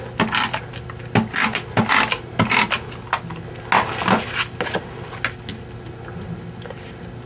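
Handheld tape-runner adhesive dispenser being drawn in a series of short strokes across the back of a cardstock mat, stopping about four and a half seconds in, followed by faint handling of paper.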